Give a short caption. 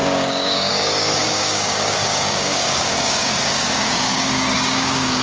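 Pulling tractor's engine running hard at full throttle during a pull.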